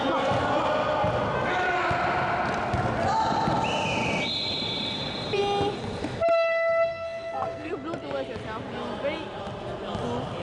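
Basketball game on a court: players' and onlookers' voices and a ball bouncing, then a loud horn blast of about half a second, about six and a half seconds in, as play stops.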